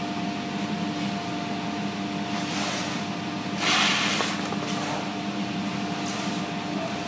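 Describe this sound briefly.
Clear stretch wrap film pulled off a hand-held roll and drawn around the edge of an MDF sliding wardrobe door: two bursts of rustling, hissing film noise.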